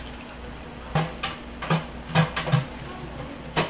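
Half a dozen sharp clacks and knocks of kitchenware being handled, spread over a couple of seconds, over a steady low hum.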